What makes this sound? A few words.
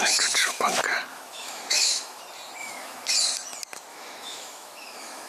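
footsteps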